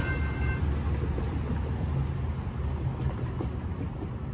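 Railroad crossing warning bell ringing, then cutting off about half a second in as the crossing gates finish rising. Under it a low rumble of traffic and the departing freight train fades away.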